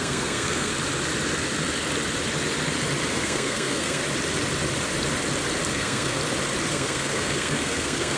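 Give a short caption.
Creek water rushing and splashing over small rock ledges in a shallow riffle, a steady, even rush.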